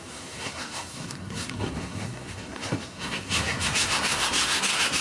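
Small sponge scrubbing paint onto a stretched canvas to blend colours. It is faint at first; from about three seconds in it turns into quick, rhythmic back-and-forth strokes, about six a second.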